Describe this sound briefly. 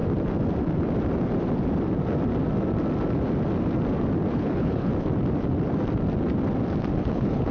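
Steady rush of wind on a motorcycle-mounted camera's microphone at highway cruising speed, over the drone of the Honda CB1000R's inline-four engine running steadily.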